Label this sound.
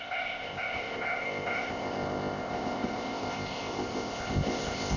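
level crossing bell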